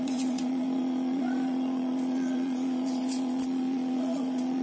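A steady machine hum with a strong low tone and overtones that does not change, with a few brief scratchy crackles of adhesive tape being pulled from the roll.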